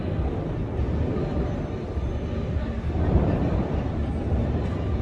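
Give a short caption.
Busy street ambience.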